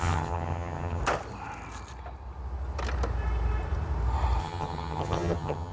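Hard plastic dash trim scraping and clicking as the instrument cluster bezel is worked loose by hand from its clips, with one sharp snap about one and a half seconds in, over a steady low hum.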